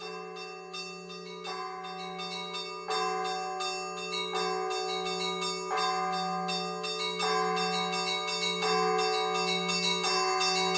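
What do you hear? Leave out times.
Church bells ringing: a deep bell hums steadily underneath while smaller bells are struck at a regular pace. The peal grows steadily louder.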